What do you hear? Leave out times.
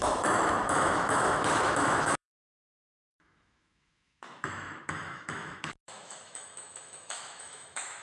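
Table tennis ball and bat during backspin serves: the hollow plastic ball clicking off the bat and bouncing on the table in quick runs of sharp ticks. The runs come in several stretches, broken by sudden silences.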